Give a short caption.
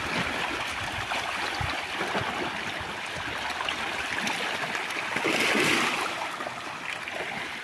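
Pangasius catfish churning and splashing at a pond's surface as they feed: a steady rush of agitated water.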